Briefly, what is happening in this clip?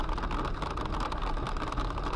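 Marble-sized hail and rain drumming on the car's roof and windscreen in a dense, continuous patter of impacts, over tyre and road noise.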